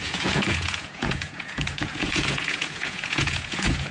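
Potting mix poured from one plastic bucket into another and worked by hand, a dry crackle of many small irregular taps and rustles, loudest a little under a second in.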